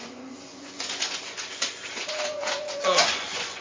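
Packing wrap rustling and crinkling as a part is pulled from a shipping box and unwrapped, with a short hummed vocal sound near the start and a held 'ooh' that slides down near the end.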